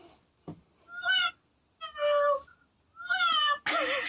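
Three cat-like meows about a second apart, the last one gliding down in pitch.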